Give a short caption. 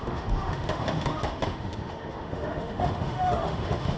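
Paintball markers firing: many sharp, irregular pops from several guns at once, mixed with players shouting.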